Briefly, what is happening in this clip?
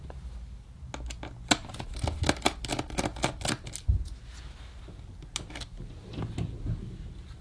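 Light, irregular clicks and ticks of a small Phillips screwdriver undoing the tiny screws that hold a laptop battery, with hands handling the screws and the plastic and metal parts.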